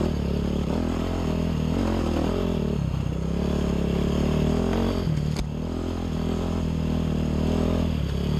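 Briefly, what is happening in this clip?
Enduro motorcycle engine running hard on a dirt and rocky climb, its pitch rising and falling with the throttle, with clatter from the bike over rough ground.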